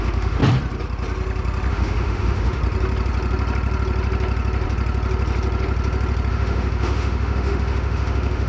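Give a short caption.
Wood-Mizer LT40 portable sawmill's engine running steadily.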